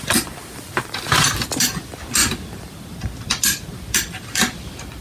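Irregular clicks and light knocks of small hard parts being handled, about a dozen in all, the sharpest right at the start.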